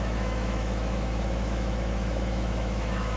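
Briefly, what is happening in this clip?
Kubota BX25D sub-compact tractor's three-cylinder diesel engine running steadily as the tractor drives along, heard from the driver's seat.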